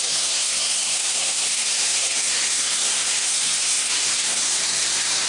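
SE&CR steam locomotive blowing off steam, a steady loud hiss, as it pulls past hauling its train of carriages.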